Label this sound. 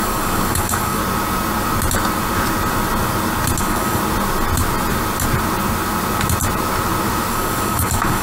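computer mouse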